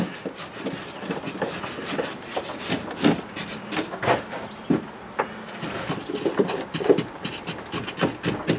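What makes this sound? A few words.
sand scraping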